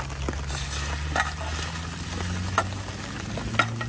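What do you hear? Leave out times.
Toast sandwich frying and sizzling in a grill pan on a gas-cartridge camping stove.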